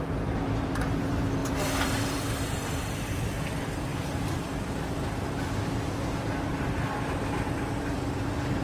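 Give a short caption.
Steady din of automated quilt-making production machinery running in a factory hall, a continuous hum under an even noise.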